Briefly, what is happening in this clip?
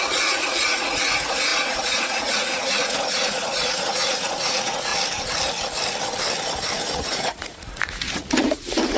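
Hand ice auger cutting a hole through river ice, a steady grinding scrape as the blades shave ice chips up the spiral.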